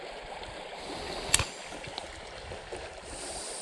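Small creek's water flowing steadily over a shallow riffle, with a single sharp click about one and a half seconds in.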